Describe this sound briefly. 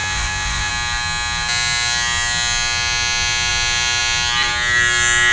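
Gold cordless electric hair trimmer running with a steady buzz while it cuts short hair, its tone shifting a few times.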